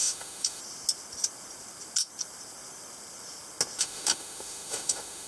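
Sharp metallic clicks and light taps from handling Italian stiletto automatic knives. A few clicks come about a second apart, with the loudest about two seconds in, then a quick run of three clicks around three and a half seconds in and a couple more near the end.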